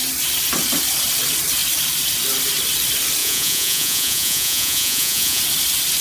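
Bathroom sink faucet running steadily, the water splashing over a child's hair and into the basin as conditioner is rinsed out.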